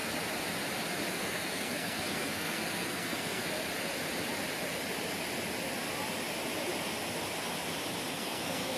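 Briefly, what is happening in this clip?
Waterfall cascading over rock into a pool.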